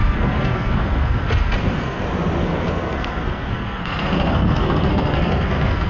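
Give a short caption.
Wind rushing over the microphone of a camera riding along on a moving bicycle, a heavy low rumble with road noise and scattered short clicks and knocks.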